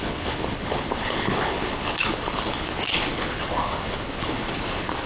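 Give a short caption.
Close-miked eating: chewing and slurping of instant noodles and biting into fried chicken, with scattered sharp clicks of forks on plates, the loudest clicks late on.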